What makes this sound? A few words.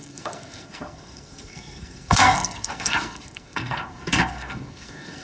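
impact wrench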